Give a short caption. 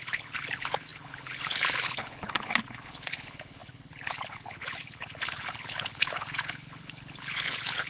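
Muddy water sloshing and splashing as a plastic basket is scooped through a shallow puddle, with water trickling out through the basket; the splashes come irregularly, a few louder than the rest.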